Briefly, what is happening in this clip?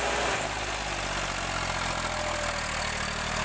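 Tractor diesel engines running.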